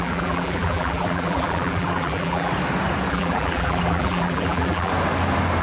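Steady outdoor background hiss with a low hum, and a few faint high chirps.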